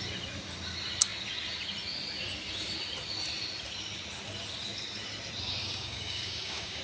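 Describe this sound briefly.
Sony portable CD player's disc motor humming as the CD-R spins.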